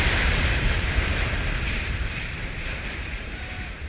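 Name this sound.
wind noise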